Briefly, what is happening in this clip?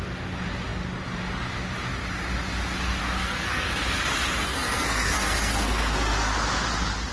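A car driving past on a snowy street.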